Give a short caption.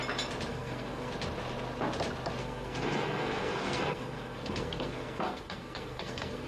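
Steady hum of polishing machinery in a scissor-grinding workshop, with irregular metallic clanks and knocks as the polishing bench is refitted by hand.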